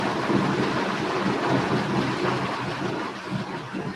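Steady rushing hiss of background noise on a video-call microphone, slowly fading away.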